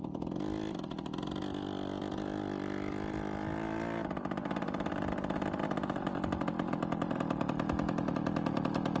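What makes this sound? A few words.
dirt bike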